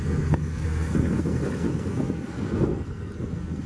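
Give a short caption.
Wind buffeting the camera's microphone: a steady low rumble, with a few faint clicks.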